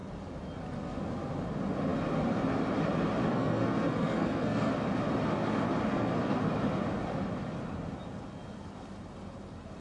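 Diesel engine and propeller wash of a harbour excursion boat coming alongside a pier: a steady churning rumble that swells about one and a half seconds in and eases off again near the end.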